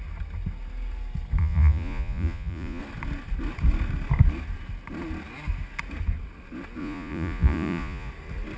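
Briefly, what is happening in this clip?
Husqvarna WRE125 two-stroke enduro motorcycle engine revving up and falling back again and again while riding off-road. Sharp knocks from the bike hitting bumps are scattered throughout.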